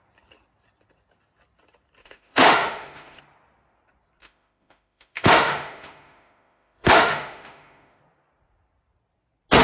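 Four sharp shotgun reports from a .410 break-action single-shot firing rifled slugs, a second and a half to three seconds apart, each ringing off briefly. A fifth shot follows right at the end.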